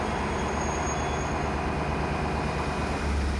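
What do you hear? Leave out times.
BB 67300-class diesel locomotive (67340) approaching at low speed with a train of passenger coaches, its engine running with a deep steady hum that grows louder as it nears.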